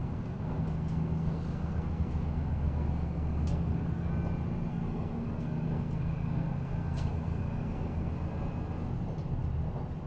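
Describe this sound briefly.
Interior running sound of a KiHa 54 twin-engine diesel railcar under way: a steady low diesel drone with wheel and rail noise.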